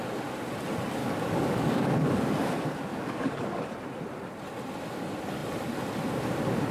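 Ocean surf breaking and washing up the beach, a steady rush that swells twice, about two seconds in and again near the end.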